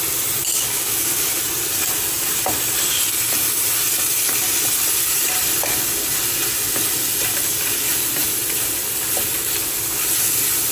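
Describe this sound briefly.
Onion-tomato masala sizzling in a kadai while a wooden spatula stirs it, with a few sharp knocks of the spatula against the pan.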